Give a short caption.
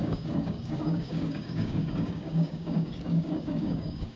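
A boat engine running, a steady low drone with an uneven, rumbling texture.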